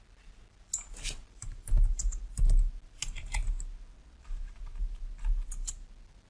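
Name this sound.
keyboard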